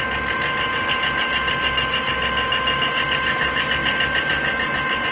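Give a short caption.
KCP truck-mounted concrete pump's engine and boom hydraulics running as the boom unfolds: a steady engine rumble with a constant whine on top.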